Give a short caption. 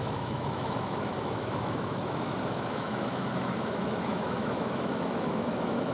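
Class 37 diesel locomotive passing close, its engine running hard with a high whine that climbs in pitch.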